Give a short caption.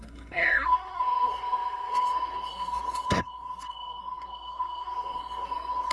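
Bop It toy's speaker in test mode: a quick falling swoop.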